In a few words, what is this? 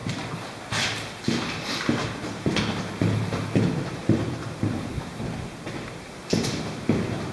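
footsteps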